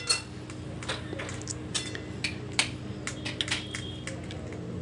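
Light, irregular clicks and taps in a home kitchen, about a dozen spread across the few seconds, over a steady low hum.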